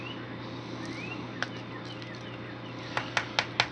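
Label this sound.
spoon tapping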